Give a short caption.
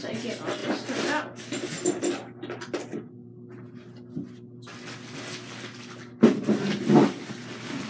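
Indistinct voices with intermittent clattering and knocks, over a faint steady hum.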